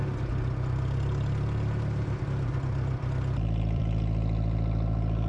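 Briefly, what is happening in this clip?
John Deere 1010 crawler bulldozer's gasoline engine running steadily while its carburetor is adjusted to stop it surging.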